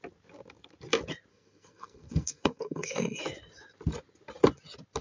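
Fingers and nails scratching, clicking and rustling against the cardboard door and plastic insert of an advent calendar, prying at small items that are stuck tight. Irregular small clicks and scrapes, busiest in the middle.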